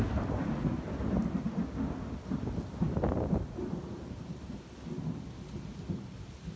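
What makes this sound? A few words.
thunder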